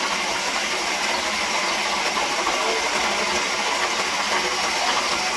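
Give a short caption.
Large vertical band saw running, its blade ripping lengthwise through a log with a steady hissing whir.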